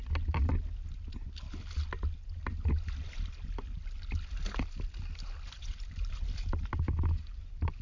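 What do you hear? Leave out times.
Water splashing and slapping against a boat's hull as a hooked bluefin trevally thrashes at the surface and is hauled aboard by hand, with many short knocks and splashes over a steady low rumble.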